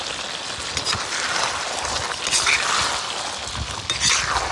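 Thick meat curry sizzling in a wok while a perforated metal spatula stirs it, with a few sharp clinks and scrapes of the spatula against the pan.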